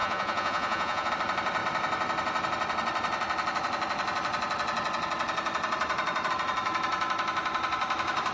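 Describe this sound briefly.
Hydraulic breaker on a Caterpillar 420E backhoe loader pounding rapidly on street pavement.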